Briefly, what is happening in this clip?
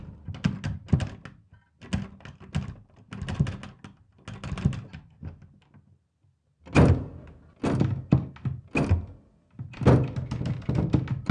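A door being banged on hard, heard from inside the room.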